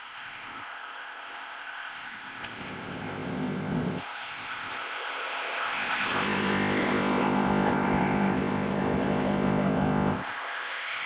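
DB Class 642 (Siemens Desiro Classic) diesel multiple unit pulling into the station. Its diesel engine and running noise grow steadily louder as it comes in and passes close by, then fall away sharply near the end.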